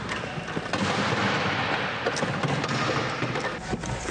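Wheelchair rugby chairs rolling and clashing on a hardwood court, with a dense run of knocks and bangs starting about a second in.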